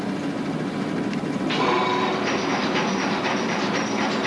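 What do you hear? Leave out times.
Laboratory shaker running with a steady hum, as it shakes flasks of bacterial culture.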